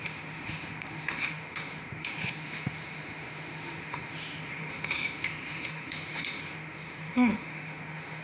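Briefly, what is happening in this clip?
A steel spoon scraping and tapping against steel bowls and a mixer-grinder jar while dry peanut chutney is scooped out: scattered light clinks.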